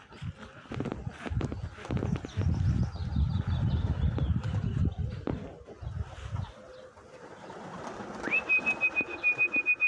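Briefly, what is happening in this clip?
Domestic pigeons' wings flapping and clapping as the flock circles and lands.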